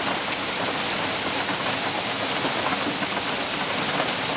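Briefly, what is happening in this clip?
Hail falling on the ground and leaves.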